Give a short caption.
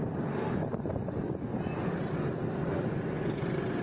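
Steady, loud engine and road noise of a motor vehicle driving through traffic, heard from aboard.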